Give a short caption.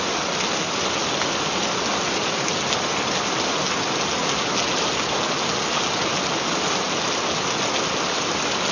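Steady rain falling: an even, unbroken hiss with occasional faint drop ticks.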